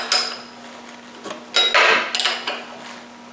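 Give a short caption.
Steel spanner clinking on a camshaft plug in an engine block as it is tightened by hand.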